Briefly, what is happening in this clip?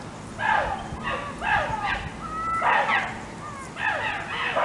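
Birds calling over and over in short arching cries that come in clusters.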